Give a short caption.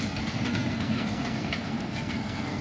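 Hitachi Zaxis 210F amphibious excavator travelling on its pontoon tracks: the diesel engine runs steadily under a continuous fast clatter from the moving track cleats.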